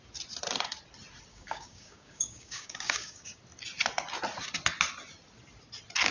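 Sketchbook paper pages rustling and swishing as they are turned and smoothed flat by hand: a series of short, faint rustles.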